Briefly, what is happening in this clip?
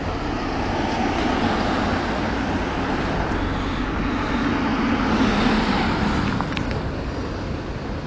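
Road traffic on a city street.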